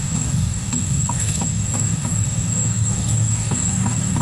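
Insects droning steadily at a high pitch over a low rumble, with scattered small crunching clicks from a macaque chewing sugar cane.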